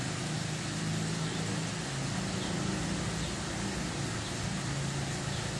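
Steady low hum of a distant engine, with a few faint high chirps now and then.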